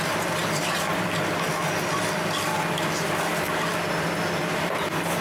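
A spatula stirring thick tomato gravy in an aluminium pot, with small wet scrapes and clicks against the metal and a sharper knock about four and a half seconds in, over a steady low hum.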